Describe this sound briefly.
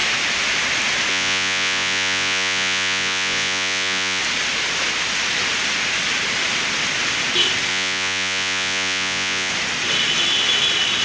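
Heavy rain falling steadily on pavement and a roof in an even hiss.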